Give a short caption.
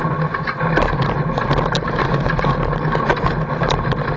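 Fat-bike tyre rolling over packed snow, heard through a camera mounted on the bike: a loud, steady rumble with continuous crackling and rattling.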